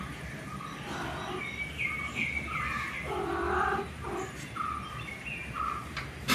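A cat's drawn-out meow about three seconds in, over short bird calls repeating in the background. A sharp click comes near the end.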